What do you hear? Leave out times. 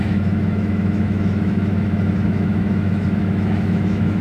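Steady low drone of a moving train heard from inside a passenger carriage, with a few brief clicks scattered through it.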